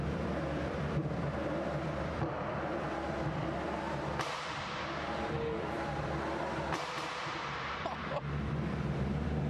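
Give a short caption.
Koenigsegg Agera RS's twin-turbo V8 idling steadily.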